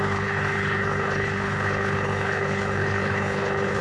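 A 12-volt Slime tire-inflator compressor running steadily, a constant hum with many steady tones, building pressure in the air cannon's tank.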